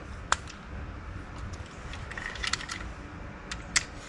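Light clicks and taps of a screwdriver and a small bracket being handled: a sharp click about half a second in, a short run of light ticks past the middle, and another sharp click at the end, over a low steady room rumble.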